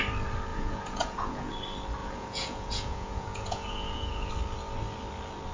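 Computer mouse clicking a few times: one sharp click just after the start, then fainter scattered clicks, over a steady low electrical hum.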